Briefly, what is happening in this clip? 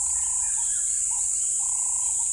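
Crickets trilling in a steady, high-pitched drone.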